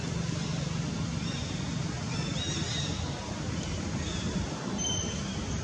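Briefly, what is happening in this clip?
Steady outdoor background noise, a low hum under a faint even hiss, with a few faint, short high-pitched chirps scattered through it.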